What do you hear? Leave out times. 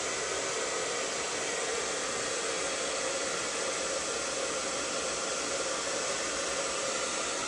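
Handheld hair dryer running steadily: a constant rush of air with a faint motor whine.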